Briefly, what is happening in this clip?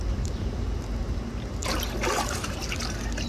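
Swimming-pool water lapping and trickling close to the microphone.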